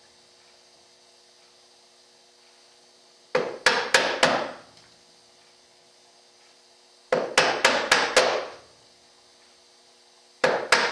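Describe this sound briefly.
A chisel being struck in runs of rapid light taps, chopping into a wooden drawer front along a scribed line to cut a half-blind dovetail socket.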